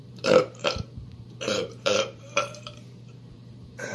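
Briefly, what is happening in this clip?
A man burping repeatedly.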